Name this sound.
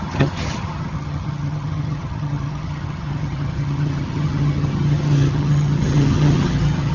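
vehicle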